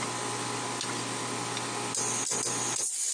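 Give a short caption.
Heat pump running with a steady hum and a few clicks as the reversing valve wire is connected at the control board.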